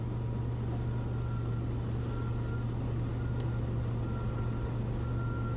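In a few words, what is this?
hum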